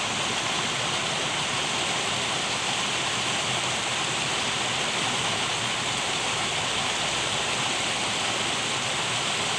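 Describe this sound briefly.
Stream water rushing and splashing over rocks in a small cascade: a steady, unbroken rush.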